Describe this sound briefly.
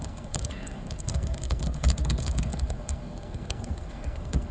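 Typing on a laptop keyboard: irregular, quick key clicks, over a low steady room rumble.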